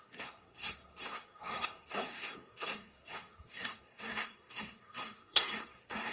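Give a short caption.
A wooden spoon scraping and stirring dry semolina and sesame seeds in a frying pan in quick, rhythmic strokes. The grain is being dry-roasted on low heat for rulan aluwa.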